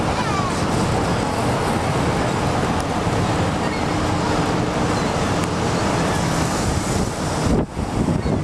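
Loud, steady rushing roar of the Horseshoe Falls at Niagara, with wind buffeting the microphone.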